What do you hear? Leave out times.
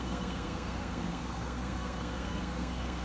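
High-speed vortex plastic pulverizer running under load as plastic granules are fed in and ground to powder: a loud, even roar with a low hum and a thin high whine that drops out now and then.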